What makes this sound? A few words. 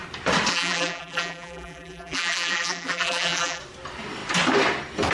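dishes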